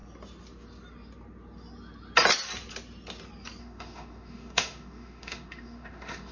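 Two sharp clinks about two and a half seconds apart, with a few faint taps between: metal measuring spoons and spice jars being handled and set down on a kitchen countertop.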